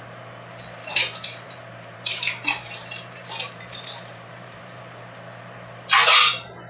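Trading cards in plastic sleeves and top loaders being handled and set down on a table: a few soft clicks and rustles, then a louder plastic rustle of about half a second near the end.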